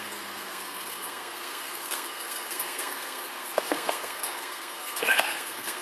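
A person drinking from a plastic cup, with a couple of short swallowing clicks about four seconds in and a brief vocal sound near the end, over a steady hiss.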